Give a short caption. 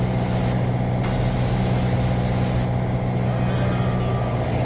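Single-engine light aircraft's piston engine and propeller droning steadily, heard from inside the cockpit.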